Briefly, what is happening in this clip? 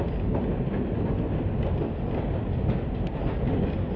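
Diesel railcar running along the line, heard from inside the passenger cabin as a steady rumble of engine and wheels on the rails.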